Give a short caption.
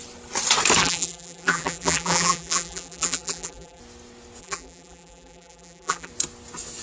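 Metal parts of a Carter WA-1 carburetor and bench tools clinking, clattering and scraping as the carburetor is handled and taken apart by hand: scattered sharp clicks with a few longer scrapes, over a faint steady hum.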